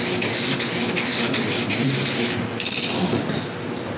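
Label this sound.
spray can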